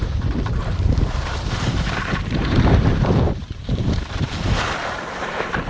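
Wind rushing over the microphone of a camera carried while skiing: a loud, steady low rumble and hiss that briefly drops away about halfway through.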